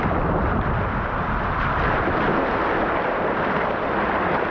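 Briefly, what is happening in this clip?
Loud, steady rush and splash of fast-flowing water on a rafting water slide, with the water surging right over the microphone as the tube rides the rapids.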